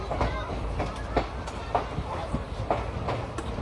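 Train running on rails: a steady low rumble with several sharp clacks of wheels passing over rail joints.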